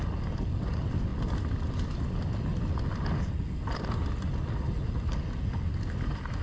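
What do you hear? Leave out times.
Wind rumbling on the microphone, with the tyres and frame of a Fezzari Cascade Peak mountain bike rattling and clattering as it is ridden fast down a dirt trail.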